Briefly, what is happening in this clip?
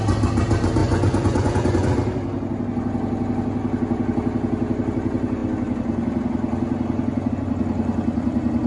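Field Marshall Series 1 tractor's single-cylinder two-stroke diesel engine running at idle just after starting, a steady rapid beat.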